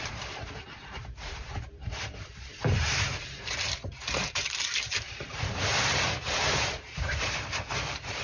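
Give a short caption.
Printed fabric rustling and rubbing as hands smooth it flat and lay a tape measure across it, in uneven swells.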